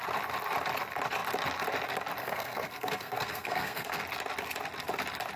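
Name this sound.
ice shaking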